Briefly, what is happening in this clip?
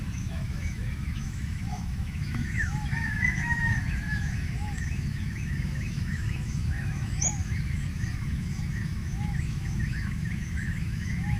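Several birds calling and chirping: many short, repeated arched calls throughout, over a steady low rumble.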